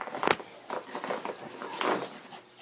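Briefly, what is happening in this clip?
Anatolian Shepherd's deep, bear-like play growls as he roughhouses gently with a small dog.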